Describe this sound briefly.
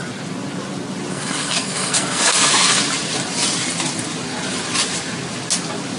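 Mostly quiet, with light rustling of leaves and branches and a few scattered sharp snaps or clicks among the foliage. There is no steady sawing rhythm.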